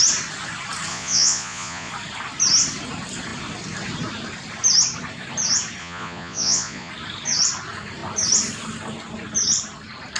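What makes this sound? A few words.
bird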